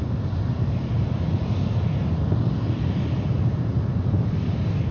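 Space Shuttle Main Engine, a liquid-hydrogen/liquid-oxygen rocket engine, firing steadily in a static ground test: a continuous deep rumble of rocket exhaust at an even level.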